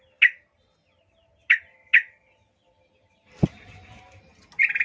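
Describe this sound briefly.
Yellow-vented bulbul calling: short chirps in twos and threes and longer rattling notes at about the same pitch, repeated at irregular intervals. This is the female's call used to draw a male.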